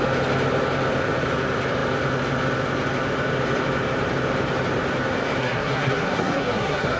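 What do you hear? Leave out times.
Forecourt petrol pump dispensing fuel: a steady hum from the dispenser with fuel flowing through the nozzle into the car's tank.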